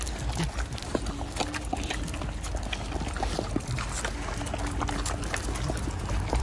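Several dogs eating treats together: scattered crunching, licking and small clicks and taps as they nose at the food on stone.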